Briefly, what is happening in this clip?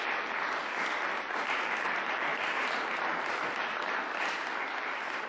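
Audience applauding at the close of a performance.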